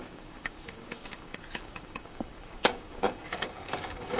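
A run of irregular sharp clicks and light taps, a dozen or so, the loudest nearly three seconds in.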